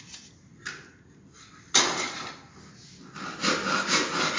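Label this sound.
rasping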